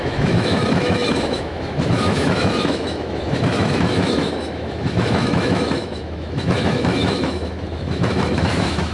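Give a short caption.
A train passing close by.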